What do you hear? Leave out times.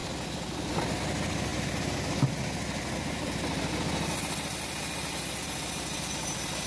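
Homemade band sawmill running steadily while its blade rips a teak plank lengthwise into beam stock.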